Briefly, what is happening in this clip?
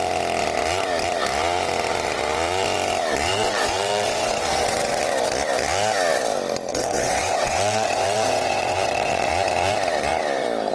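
Two-stroke chainsaw engine with a CDI ignition running continuously.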